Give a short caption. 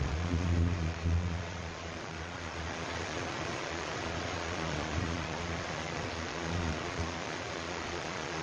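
Heavy typhoon rain pouring steadily onto a flooded yard and roof.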